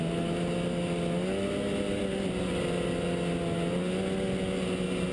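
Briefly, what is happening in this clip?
Snowmobile engine running along the trail, its pitch rising and falling as the throttle is eased and opened again.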